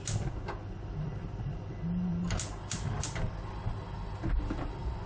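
Gas hob's spark igniter clicking as the burner is lit: two runs of three quick, sharp clicks about a third of a second apart, the second run about two and a half seconds in.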